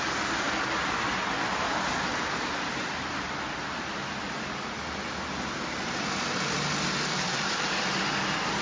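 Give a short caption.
Road traffic.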